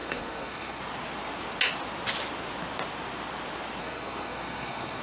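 A few light clicks and taps from handling a small acrylic craft paint bottle and brush, the loudest a little over one and a half seconds in, over a faint steady hiss.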